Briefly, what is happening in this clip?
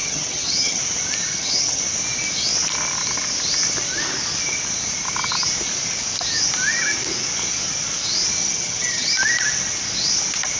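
Forest insects humming steadily.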